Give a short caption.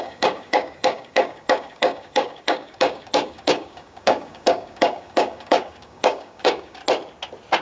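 Hammer blows on wood.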